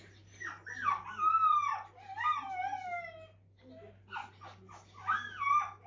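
A 9-week-old rough collie puppy whining and crying, with high-pitched drawn-out whines that fall in pitch. They come in two bouts with a short pause about halfway. It is the distress of a puppy unhappy at being shut in his pen.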